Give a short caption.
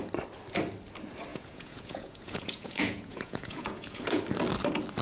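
Hotpoint washing machine drain pump and its rubber hoses being worked loose by hand and with pliers: irregular plastic clicks, creaks and crunching.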